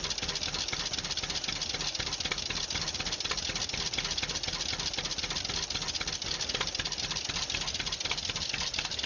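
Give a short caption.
A 1937 John Deere B's two-cylinder engine idling steadily, with an even beat of separate firing strokes.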